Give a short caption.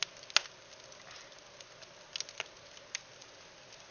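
Wood fire of split logs in a fireplace crackling, with irregular sharp pops.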